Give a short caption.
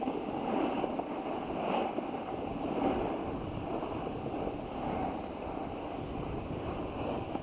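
A snowboard sliding and scraping over packed snow, with wind rushing on the camera's microphone.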